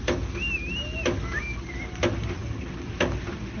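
Hydraulic ram water pump working, its waste valve slamming shut with a sharp clack about once a second. Each clack is the valve stopping the rushing drive water and forcing it up into the pressure dome.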